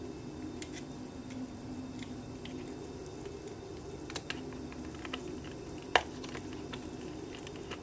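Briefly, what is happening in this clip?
Small scattered clicks and taps of a hex driver and a screwdriver working the screws out of a plastic RC crawler transmission, over a steady low hum.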